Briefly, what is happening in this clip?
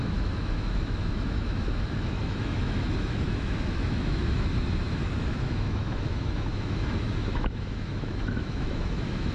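Cabin noise inside a C-130J Super Hercules in flight: the steady drone of its four turboprop engines and the rush of air.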